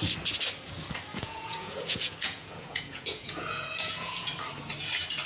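Two people hurriedly eating instant noodles: slurping and chewing noises, with repeated short clicks of forks and spoons against plates.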